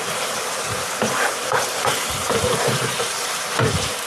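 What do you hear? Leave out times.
Potatoes and sliced mushrooms frying in oil in a pan, a steady sizzle.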